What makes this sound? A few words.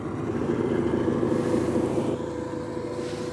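RC truck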